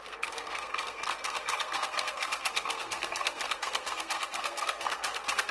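Wire balloon whisk beating a liquid egg-and-milk custard in a plastic measuring jug, its wires clicking against the jug in a fast, even rhythm of about six strokes a second.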